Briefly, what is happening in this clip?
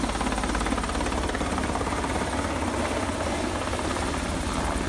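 Helicopter rotor and turbine noise from an H-60 Seahawk-type navy helicopter in flight.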